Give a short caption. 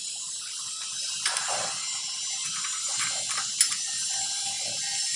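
A steady hiss with scattered light clicks and knocks, from a PP-R pipe and elbow being handled at the fusion iron.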